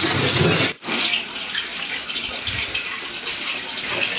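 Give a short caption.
Water sloshing as soaked rice is scooped out of a pot of water.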